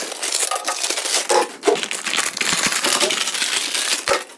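Thin plastic film packaging crinkling and tearing as it is pulled off white PVC modular switch-board boxes by hand, an irregular crackle.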